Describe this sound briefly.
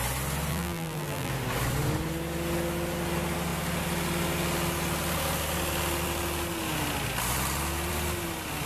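Caterpillar D5 bulldozer's diesel engine starting.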